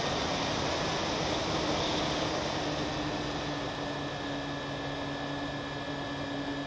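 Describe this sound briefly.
Twin propeller motors of an RC plane running steadily, picked up by the onboard camera with wind rushing past.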